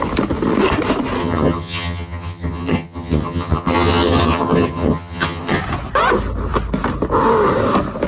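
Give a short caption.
Packaging being unwrapped by hand: plastic shrink wrap torn and crinkled off a cardboard retail box.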